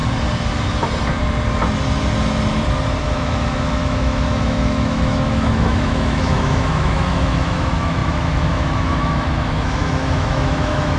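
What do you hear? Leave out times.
Diesel engines of tracked excavators running steadily as they dig topsoil.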